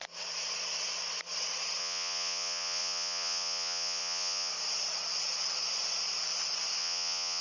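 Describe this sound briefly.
Cicadas singing in a steady, continuous high-pitched drone.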